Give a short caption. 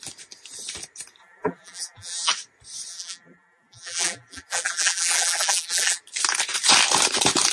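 A trading card pack's wrapper being torn open and crinkled.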